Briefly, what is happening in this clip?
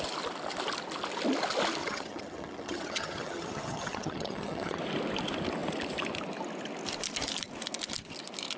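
River water swirling and sloshing around the wader's legs and a landing net as a hooked chub is netted.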